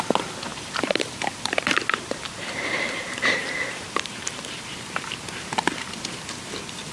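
Irregular footfalls crunching on snow-covered ground, a scatter of sharp steps with the loudest about a half and one and a half seconds in.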